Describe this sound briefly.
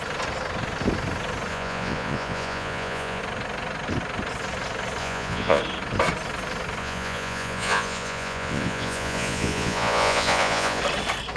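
The New Holland LB110 backhoe's four-cylinder turbo diesel runs steadily under hydraulic load as the backhoe arm swings and digs, with a few sharp knocks from the bucket and boom.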